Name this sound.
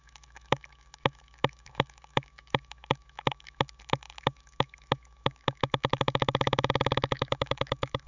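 melting ice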